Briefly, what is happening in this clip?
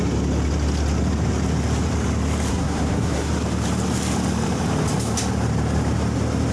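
Motorised sampan's engine running steadily under way, with water rushing past the hull.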